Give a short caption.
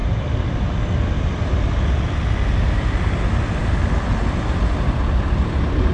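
Road traffic on a city street.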